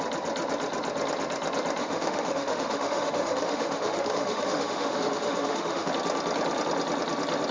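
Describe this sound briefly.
Singer EM9305 embroidery machine stitching out a design, its needle running steadily at speed with a rapid, even chatter and hum.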